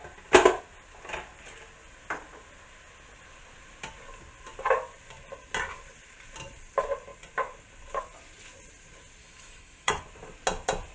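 Sliced sausage and green peppers frying in olive oil in a pot, stirred with a cooking spoon. A sharp clatter comes about half a second in, then scattered knocks and scrapes of the spoon against the pot over faint sizzling.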